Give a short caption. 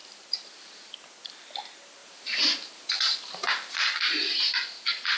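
A dog biting and crunching into a large snowball.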